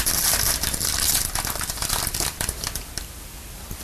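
Foil wrapper of a trading card pack being torn open and crinkled by hand: a crackling tear, loudest in the first second and a half, that dies away after about three seconds.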